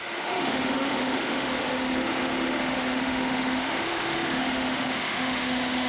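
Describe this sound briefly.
Small scattered clicks and knocks of handling.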